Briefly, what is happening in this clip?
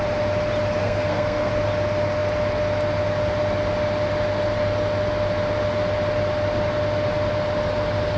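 Steady rush of high water through a hydroelectric dam on the Bóbr river, swollen after heavy rain, with a steady high-pitched hum running through it.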